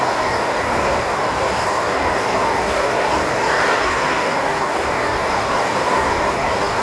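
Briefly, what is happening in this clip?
Steady outdoor background noise, a constant distant hum like far-off traffic, with no distinct events.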